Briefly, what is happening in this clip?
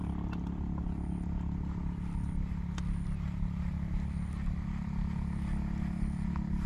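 A small engine running steadily at an even speed, with a few sharp clicks over it.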